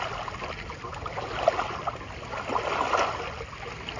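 Lake waves lapping and splashing against shoreline boulders, coming in irregular surges, with a sharp splash a little before the middle.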